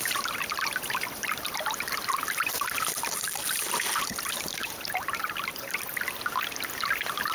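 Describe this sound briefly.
Shallow stream trickling and babbling over sand and pebbles.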